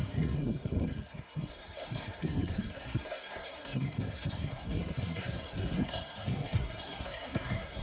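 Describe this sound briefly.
Many sheep bells clanking together as a large flock moves across the pasture, a dense, continuous jangle.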